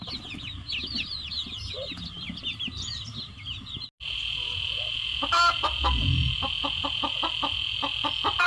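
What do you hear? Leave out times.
Chickens clucking, over a steady high-pitched rapid trilling or buzzing in the background. The sound cuts off abruptly several times between short segments.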